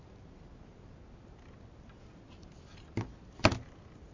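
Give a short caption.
A hot glue gun and ribbon being handled on a tabletop: a few sharp knocks and clicks over a steady low hiss.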